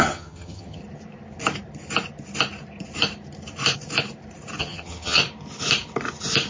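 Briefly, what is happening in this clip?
Ceramic kitchen knife cutting a peeled apple on a wooden cutting board: crisp cuts through the apple flesh, with the blade knocking on the board.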